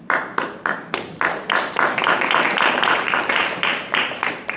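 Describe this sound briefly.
Applause from a small audience.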